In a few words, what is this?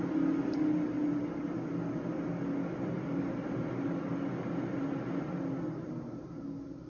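computer fan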